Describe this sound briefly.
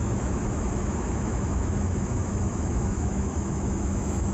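Crickets trilling in a steady, continuous high-pitched drone.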